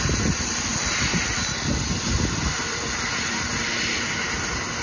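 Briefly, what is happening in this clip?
3 kW fiber laser cutter cutting thin carbon-steel sheet: a steady hiss from the cutting head as it traces the pattern.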